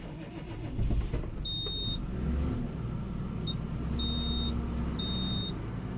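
Modern John Deere tractor's diesel engine running, heard from inside the cab; it gets louder about a second in and lifts in pitch briefly. A high-pitched cab warning beeper sounds about once a second over it, one of the tractor's alerts about the engine.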